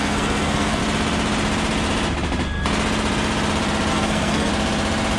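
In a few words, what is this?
machine gun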